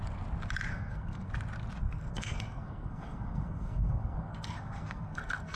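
Oyster knife prying and scraping at raw oyster shells, making irregular sharp clicks and short crunches of shell as the oysters are shucked.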